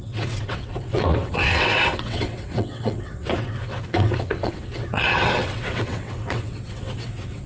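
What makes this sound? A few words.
breathing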